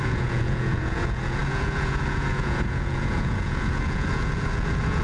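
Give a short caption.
Dirt track race car engine running hard, heard from on board the car. It is loud and continuous, its pitch rising and falling over and over as the driver gets on and off the throttle, over a steady low rumble.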